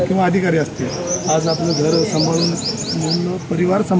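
A small bird calling in a quick run of about ten short, high chirps lasting a little over two seconds, over a man talking.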